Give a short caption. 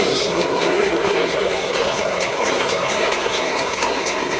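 Whine of a radio-controlled truck's electric motor and plastic gearbox as it drives, a continuous high squealing sound whose pitch wavers up and down with throttle and load, over a fine rapid ticking of the gears.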